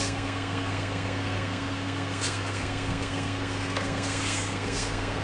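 Steady low hum of room machinery or a fan, with a few faint soft scrapes as a 3D-printed plastic part is handled.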